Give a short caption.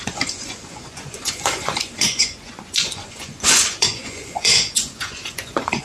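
Salad being eaten: a fork scraping and clinking in a glass bowl and mouthfuls being chewed, as irregular clicks and short scrapes.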